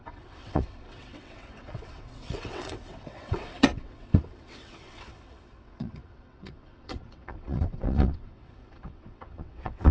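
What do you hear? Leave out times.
Hard plastic knocks, bumps and clunks as a composting toilet is put back together: the base with its crank handle is set into place, and the top section is lowered onto it and fastened.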